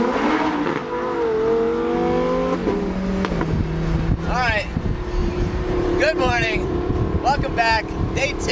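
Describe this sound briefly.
Sports car engines accelerating, heard from inside an open-top convertible.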